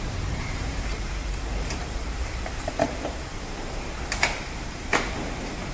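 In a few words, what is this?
bumper fasteners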